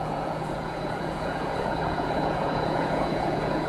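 Steady background room noise: an even hiss with a low electrical hum and a faint high whine, typical of bench test equipment and cooling fans running.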